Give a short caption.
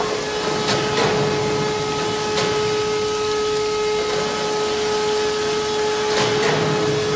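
Foundry floor machinery noise.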